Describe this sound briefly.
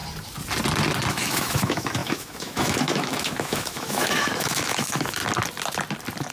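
Kangal puppies eating their first solid food and scrambling over one another in straw.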